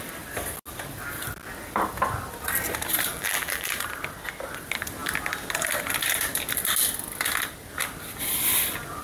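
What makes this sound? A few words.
spoon and plate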